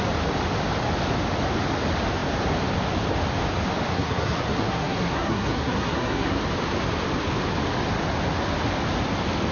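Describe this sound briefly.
Steady rush of flowing water, an even noise that holds constant throughout.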